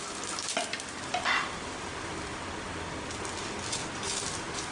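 Onion paratha frying in refined oil on a flat tawa, the oil sizzling steadily. A steel ladle knocks and scrapes against the griddle a few times about a second in, with light crackles of spitting oil later.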